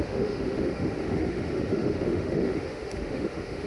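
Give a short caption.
Electroputere 060-EA (LE5100) electric locomotive running slowly along the track.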